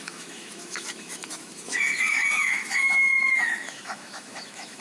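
A rooster crowing once, a held call of nearly two seconds starting about two seconds in, with a few faint clicks around it.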